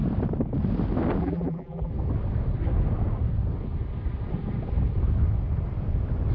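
Wind buffeting the GoPro microphone while riding a mountain bike on a trail, with steady low rumble from tyres and bike and a few brief rattly surges near the start and about a second in.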